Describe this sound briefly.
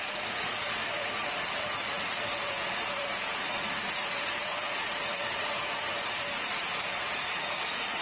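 Handheld electric angle grinder running steadily under load, grinding and finishing the edge of a granite strip: a continuous grinding hiss with a steady whine, without pause.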